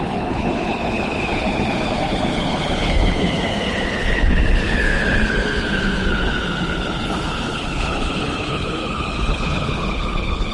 Nürnberg, HbF, U3
arrival of the new full automatic metro "U3" in nürnberg.